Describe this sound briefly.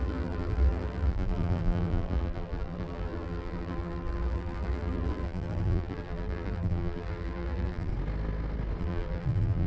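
Off-road vehicle engine under hard throttle, loud.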